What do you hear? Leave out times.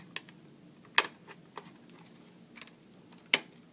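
A flat screwdriver prying at the plastic back cover of an Allen-Bradley PanelView 600 Plus operator panel.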